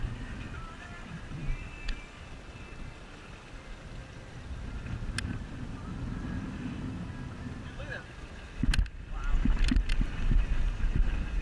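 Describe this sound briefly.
Handling noise on a fishing-rod-mounted camera.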